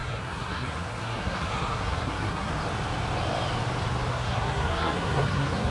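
A vehicle engine running close by with a steady low rumble, growing gradually louder as it nears.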